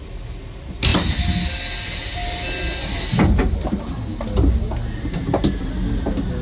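A sudden loud hiss of air about half a second in, lasting about two seconds, from a train's pneumatic system. After it, single clacks about a second apart as the wheels pass over rail joints slowly.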